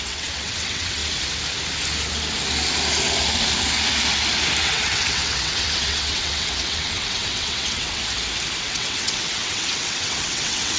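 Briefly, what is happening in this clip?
Steady rain falling in a thunderstorm.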